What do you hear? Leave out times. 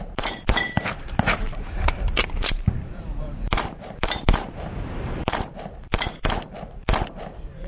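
Semi-automatic pistol fired close to the microphone.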